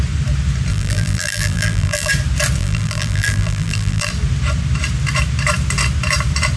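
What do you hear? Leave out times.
Scattered light clicks and clinks of a small screwdriver, tiny screws and aluminium enclosure parts being handled.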